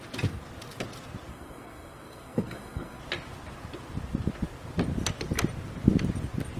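A wooden shed door being swung shut and its metal latch worked: a string of irregular knocks and bumps with sharp metallic clicks, thickest and loudest near the end.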